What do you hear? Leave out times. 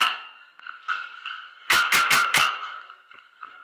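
Paintball markers firing.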